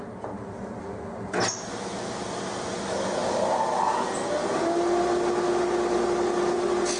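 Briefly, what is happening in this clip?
Table saw running a stacked dado head, cutting a quarter-inch-deep, three-quarter-inch-wide dado along a walnut rail.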